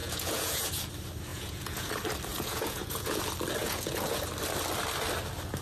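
Rolled diamond painting canvas in its plastic wrap being handled and unrolled, its stiff plastic and paper crinkling and crackling irregularly. There is a sharp knock at the start.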